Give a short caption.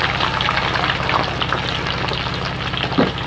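Thin slices of raw cassava sizzling and crackling in hot oil in a large aluminium wok as handfuls are dropped in for frying into chips.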